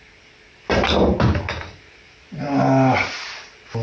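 A cue tip strikes a golf ball used as a cue ball about a second in. Within about the next second come a few sharp clacks as the golf balls collide. After that there is a short, low, steady hum from a voice lasting about a second.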